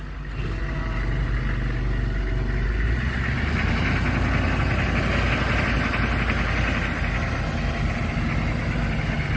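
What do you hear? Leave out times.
2003 Humvee's engine running steadily at low revs as it crawls over slickrock.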